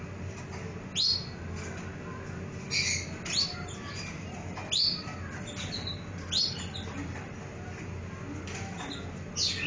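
Caged canary giving short, high chirps, about six scattered singly across ten seconds, some sweeping quickly upward.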